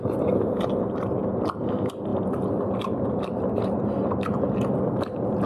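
A person chewing and biting food close to the microphone, with many quick, irregular wet clicks and crunches. Underneath runs a steady low hum.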